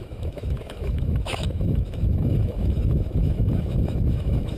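Running footsteps on a dirt track, with gear jostling and wind buffeting the microphone of a camera worn by the runner. A single sharp click lands about one and a half seconds in.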